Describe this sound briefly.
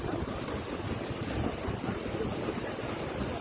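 Heavy rainstorm with strong wind: a steady rush of pouring rain and wind that rises and falls in gusts.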